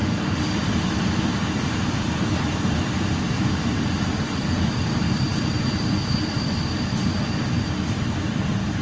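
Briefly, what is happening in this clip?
Intercity passenger train running along the track, heard from inside at its rear window.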